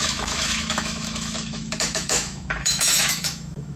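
A metal bar spoon stirring a drink in a copper mule mug, scraping and clinking against the inside, followed by a brief clatter about two and a half seconds in as the spoon is set down on the stone counter.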